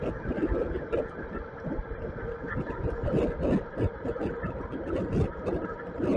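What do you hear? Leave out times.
Wind buffeting the microphone of a moving e-bike's camera, with road noise from tyres on wet pavement. It comes in irregular gusts.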